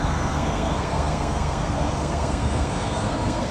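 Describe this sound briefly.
Road vehicle running, with a steady road-and-engine rumble.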